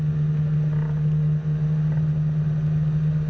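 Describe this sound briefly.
Engine and pusher propeller of a flying inflatable boat, an inflatable boat slung under a motorised flexwing, droning steadily in level cruising flight with one deep unchanging tone.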